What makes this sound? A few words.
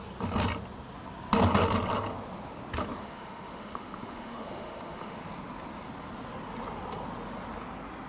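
bicycle ride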